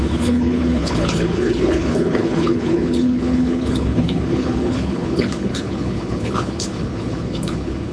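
Metal spoon scraping and clicking in a plastic cup of soft cream dessert, with wet squishy eating sounds, over a steady low hum.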